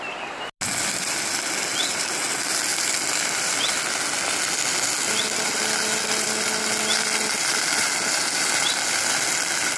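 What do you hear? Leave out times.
Steady rush of a river in flood.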